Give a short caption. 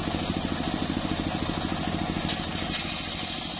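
Homemade circular sawmill running steadily, its blade ripping lengthwise through a log with a high sawing hiss over the machine drone.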